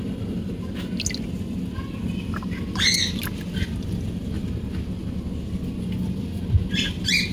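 A few short, arching bird chirps over a steady low background rumble, with a brief dull knock near the end.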